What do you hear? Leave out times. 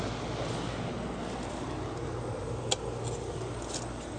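Goodman outdoor air-conditioner unit running: a steady compressor hum with the condenser fan turning slowly on a failed run capacitor.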